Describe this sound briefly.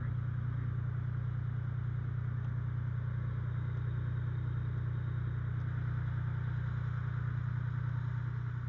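Fire engine's diesel engine running steadily to drive its fire pump, a low drone.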